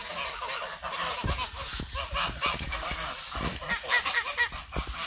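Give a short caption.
A flock of white domestic geese honking and cackling, many calls overlapping without a break. A few low thumps sound underneath.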